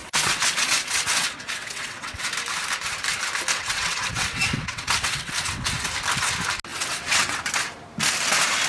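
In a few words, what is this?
aluminium foil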